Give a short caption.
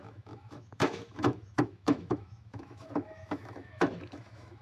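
Plastic interior trim panels of a Suzuki Celerio being pressed back into place by hand: an irregular run of sharp clicks and knocks as the panel's clips snap into the body and it is tapped home, a few of them much louder than the rest.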